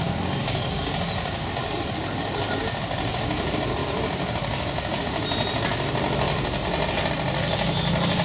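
G-scale model cog train running on a rack-and-pinion garden railway, its pinion gear and wheels rattling along the track in a fast, even clatter over a steady high hiss.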